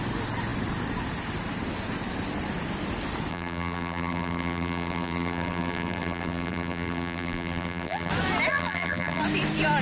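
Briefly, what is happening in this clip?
Town street traffic: cars driving slowly past, their engines and tyres making a steady rumble that swells and fades.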